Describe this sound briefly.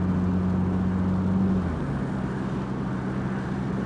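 Vehicle engine drone heard from inside the cabin over steady road and tyre noise on a wet highway. The drone's pitch creeps slowly up.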